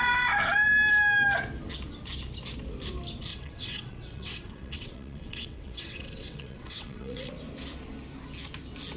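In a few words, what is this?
rooster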